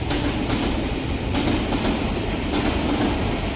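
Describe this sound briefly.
Odakyu Line electric commuter trains running by: a train rattles past with its wheels clattering over rail joints.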